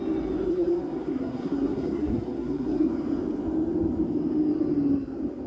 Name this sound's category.
Soundscapes > Urban